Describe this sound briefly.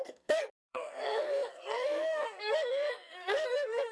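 A man making silly mouth and throat noises.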